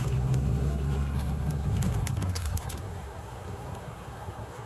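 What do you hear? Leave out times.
Stream water rushing and sloshing around a keep bucket full of live fish.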